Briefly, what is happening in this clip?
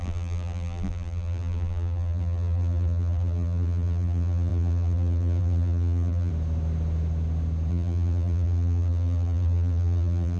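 Citabria's single piston engine and propeller heard from inside the cockpit.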